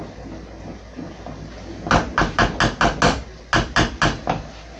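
Wooden spoon knocking against a nonstick frying pan while stirring: about ten sharp knocks in quick succession, roughly four a second, with a brief pause midway.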